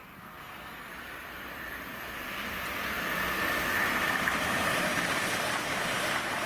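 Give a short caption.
A train approaching through a station.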